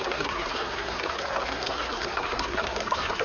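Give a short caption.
Shallow stream flowing steadily over rocks: a constant rush of water full of small splashes and trickles.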